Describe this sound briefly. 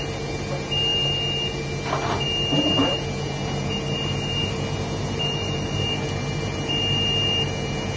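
LG Intellowasher front-loading washing machine running steadily with its motor humming and drum turning.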